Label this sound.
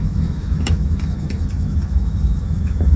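petting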